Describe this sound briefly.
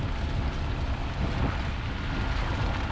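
Steady wind buffeting the microphone, over the road noise of a car's tyres running along an icy, snow-covered road.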